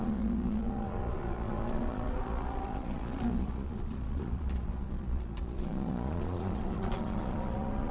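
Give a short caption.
A 2000 BMW E46's engine heard from inside its stripped-out cabin on a track lap. It is pulling hard, and its pitch climbs, holds and drops several times as the car speeds up and slows for corners.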